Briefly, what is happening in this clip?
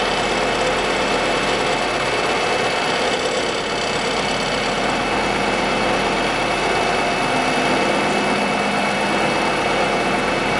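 Milling machine taking a steady face-milling cut across a laminated steel block, a continuous machining noise with the G-clamp's handle rattling against the work.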